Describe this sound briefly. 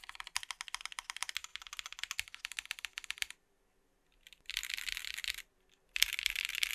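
Custom Nayeon TKL mechanical keyboard being typed on: Zaku switches lightly lubed with 205g0 and fitted with Durock films, on a polypropylene plate under GMK Dolch R5 keycaps. A few lone key presses come first.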